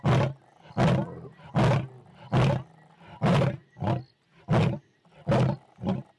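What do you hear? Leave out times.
Male lion roaring.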